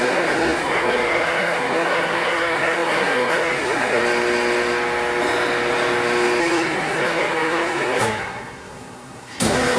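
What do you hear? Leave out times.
P&H WP12 welding positioner's electric drive motor and gearing running with a steady hum.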